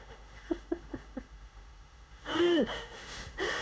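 Laughter: a quick run of soft giggles about a second in, then a louder burst of laughing a little after halfway and a shorter one near the end.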